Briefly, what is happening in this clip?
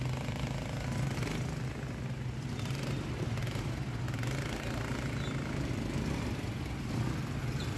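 ATV engines running steadily, an even low hum with no clear revving.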